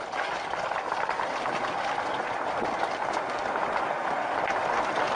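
Golf cart driving along a paved cart path: a steady rushing of tyres and cart motion, with light rattling and ticking from the cart and one sharper click about four seconds in.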